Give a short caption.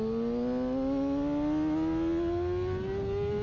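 Stock Kawasaki ZX-6R's inline-four engine at speed on a race track.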